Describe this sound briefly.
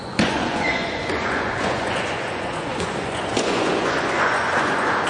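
Table tennis ball clicking off bats and table during a rally.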